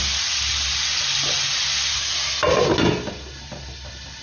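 Mushrooms sizzling in hot oil in a frying pan. A little under two and a half seconds in, a glass lid clatters onto the pan, and the sizzle goes on much quieter and muffled under the lid. There is another click near the end.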